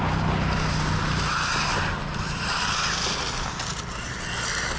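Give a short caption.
MJX Hyper Go 1/14 RC rally car's electric motor whining in short bursts as it speeds up and slows over asphalt.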